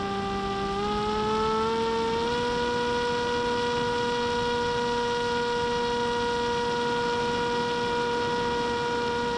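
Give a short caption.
The electric motor and propeller of a ParkZone F-27 Stryker flying wing, heard from its onboard camera as a steady buzzing whine over wind rush. The pitch steps up as the throttle is raised.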